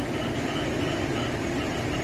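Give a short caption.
Steady night ambience: an unbroken low rumble with crickets trilling continuously on one high note.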